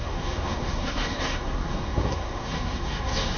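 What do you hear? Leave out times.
A large knife slicing raw liver on a wooden log cutting board: repeated soft strokes as the blade cuts through and scrapes on the wood.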